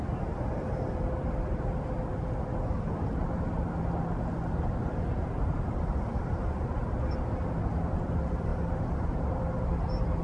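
Steady low rumble with a constant mid-pitched hum, typical of an idling car engine.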